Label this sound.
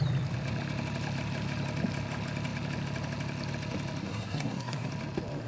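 boat motor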